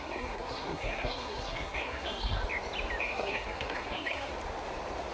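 A small songbird twittering: a quick run of short, high, sliding chirps, over an irregular low rumble.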